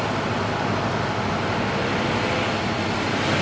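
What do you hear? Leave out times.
Car engines and tyre noise of large sedans driving fast on a road.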